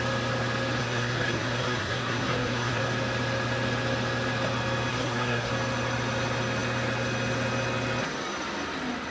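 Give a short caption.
Metal lathe running steadily, its motor and gears giving a constant hum and whine while it turns down an aluminium handle.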